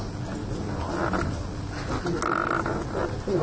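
Indistinct voices of people milling about and talking in a hall, with one brief, louder harsh noise about two seconds in.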